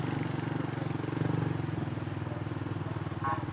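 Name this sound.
motorcycle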